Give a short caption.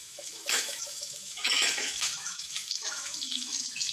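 A perforated metal spatula scraping and knocking against a metal kadai as shallots, garlic and curry leaves are stir-fried in hot oil, with sizzling.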